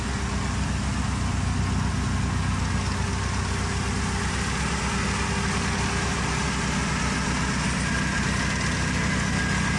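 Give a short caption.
Engine of an SP-10 blueberry harvester running steadily as the machine works along a row.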